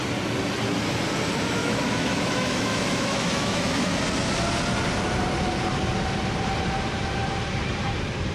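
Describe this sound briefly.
Airbus A320neo's twin Pratt & Whitney PW1100G geared turbofan engines spooling up to takeoff thrust for the takeoff roll. A loud, steady roar.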